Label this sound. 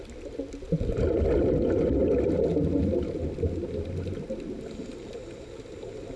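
underwater water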